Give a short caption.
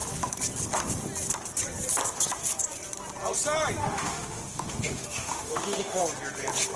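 Irregular sharp knocks of a paddleball game: the ball striking paddles, the wall and the concrete court. People's voices talk throughout.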